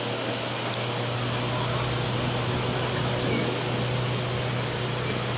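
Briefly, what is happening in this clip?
Steady rushing of wind on the microphone with the wash of the sea.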